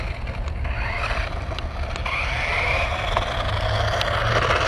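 Crazon 18GS06 1/18-scale 4WD electric RC buggy driving, its motor and drivetrain whining under a scraping tyre noise over the ground, with scattered ticks. It gets louder partway through.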